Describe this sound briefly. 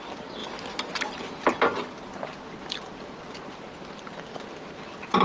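Close-miked eating sounds: a spoon and chopsticks clicking against ceramic bowls as the bibimbap is stirred and eaten, with mouth and chewing noises between.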